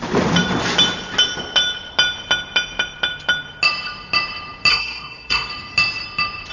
kunst beim bau, friedrichshain berlin
Berlin, Germany